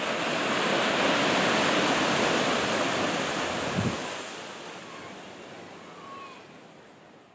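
Small waves breaking on a sandy beach: a swell of surf that builds, then ebbs away, with a brief low thump about four seconds in. The sound cuts off near the end.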